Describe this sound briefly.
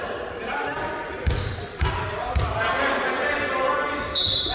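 Irregular thumps of a volleyball on the hardwood gym floor, about eight in all, with short high squeaks of sneakers on the court and players' voices echoing in the large hall.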